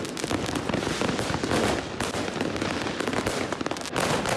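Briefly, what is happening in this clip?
Fireworks and firecrackers going off densely, many bangs and crackles overlapping without a break.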